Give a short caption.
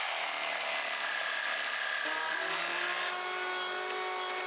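A reciprocating saw cuts through the deck screws between a joist and the beam.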